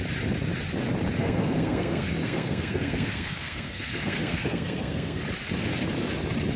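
Wind gusting on the microphone, an uneven low rumble, over a steady rushing hiss.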